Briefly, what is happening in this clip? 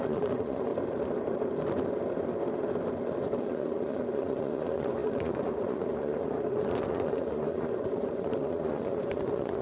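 Steady rush of wind on the microphone and tyre noise on rough asphalt from a riding road bike, with a few sharp clicks and knocks now and then.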